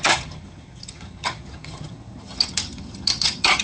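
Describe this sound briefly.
Plastic back cover of a Lenovo C40-05 all-in-one PC clicking and snapping as it is pried loose from the frame by hand: a scatter of irregular sharp clicks.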